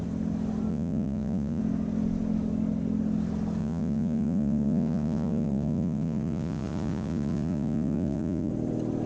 Nydri, Lefkada - Nydri Beach Atmosphere
Beach sounds Nydri, Lefkada, Greece.